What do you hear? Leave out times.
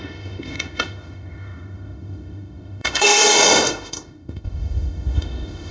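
Plastic pet-food packaging being handled: light crinkles and a couple of sharp clicks.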